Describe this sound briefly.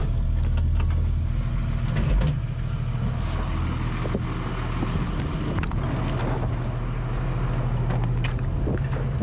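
Vehicle engine running while driving, heard from inside the cabin: a steady low drone with frequent knocks and rattles from the body.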